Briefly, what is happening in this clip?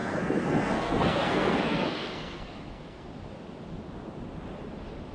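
Ocean surf breaking on a beach.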